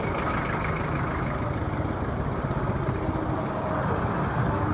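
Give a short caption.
Street traffic.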